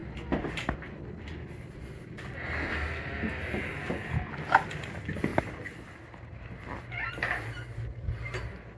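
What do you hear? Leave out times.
A house door being opened and walked through, with scattered footsteps and knocks.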